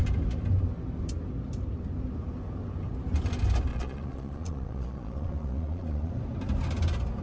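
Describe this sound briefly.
Road noise heard from inside a moving van's cab at highway speed: a steady low rumble of engine and tyres with a hiss of wind and road.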